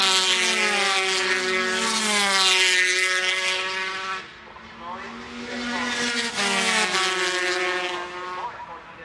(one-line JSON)
{"title": "Castle Donington, UK - British Motorcycle Grand Prix 2003 ... 250 ...", "date": "2003-07-12 15:10:00", "description": "British Motorcycle Grand Prix 2003 ... 250 qualifying ... one point stereo mic to mini-disk ... commentary ... time approx ...", "latitude": "52.83", "longitude": "-1.37", "altitude": "81", "timezone": "Europe/London"}